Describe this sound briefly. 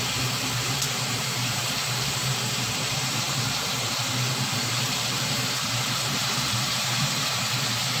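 Steady hiss and low hum of a pot of pork ribs cooking on a lit gas stove burner.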